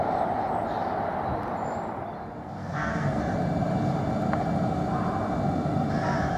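Steady rumble of a train running along the line, dipping briefly about two and a half seconds in and then going on; over it a bird calls twice.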